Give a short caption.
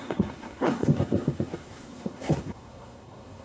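Boxer puppies scuffling and wrestling with an adult boxer.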